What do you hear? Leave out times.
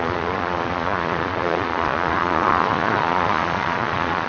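Boeing 747-8's four turbofan engines at climb power: steady, dense jet noise as the airliner climbs away after takeoff.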